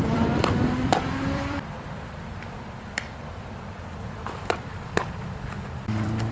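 A vehicle engine accelerating with its pitch rising, fading out about two seconds in. A few sharp snaps follow. Another engine comes in near the end.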